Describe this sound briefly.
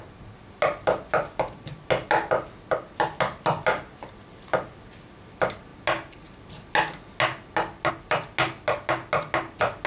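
A hard biscuit stabbed rapidly on a tabletop between spread fingers, knife-game style.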